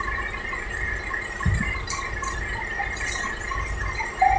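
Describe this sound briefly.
Cargo-yard background: a steady low rumble under a constant high-pitched hum.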